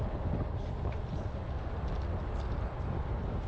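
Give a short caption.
Bicycle riding along: steady wind rumble on the camera's microphone, with tyre and road noise.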